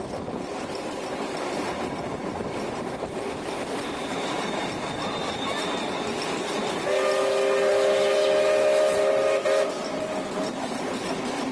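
Train of timber-bodied carriages running at speed, heard from an open carriage window: a steady rush of wheels and wind with a clickety-clack over the rail joints. About halfway through, a train's chord horn sounds for about three seconds, the loudest thing heard.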